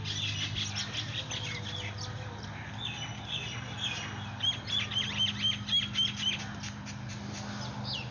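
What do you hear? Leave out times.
A flock of small birds chirping continuously, many short overlapping chirps.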